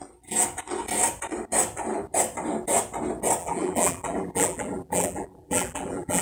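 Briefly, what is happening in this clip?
Fabric shears cutting through cloth along a marked curve.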